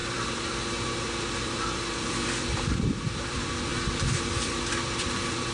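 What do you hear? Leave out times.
A steady machine hum holding several pitches at once, with short low rumbles of wind buffeting the microphone a few times.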